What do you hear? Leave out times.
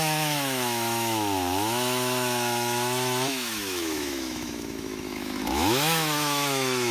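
Partner P70 two-stroke chainsaw cutting through a log at full throttle. Its engine pitch sags each time the chain bites into the wood and rises again as the load comes off, over and over.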